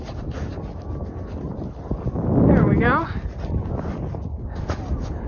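Wind buffeting the phone's microphone, with handling rumble and a few clicks as a rubber strap is worked around the phone. A brief voice sound comes about halfway through.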